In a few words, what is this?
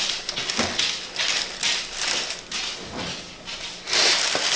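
tissue paper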